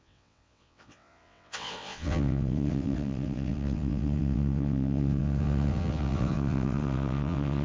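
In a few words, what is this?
car engine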